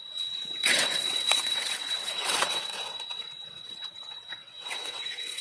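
Dry fallen leaves rustling and crackling as a hand brushes through the leaf litter, loudest from about a half to two and a half seconds in. A steady high-pitched tone runs underneath.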